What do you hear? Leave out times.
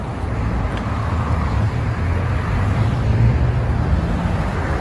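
Road traffic on a busy multi-lane city avenue.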